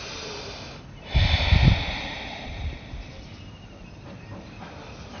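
A person breathing close to the microphone: a soft breath in, then a louder breath out about a second in. Faint high-pitched chirps follow.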